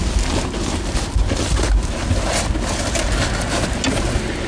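Roll of foil-faced bubble radiant-barrier insulation being unrolled across a cargo van's floor: rustling with scattered knocks and thumps on the floor, the heaviest about two seconds in.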